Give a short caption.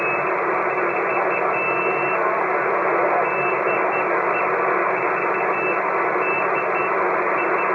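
Shortwave receiver audio from a KiwiSDR web receiver on the 40 m band.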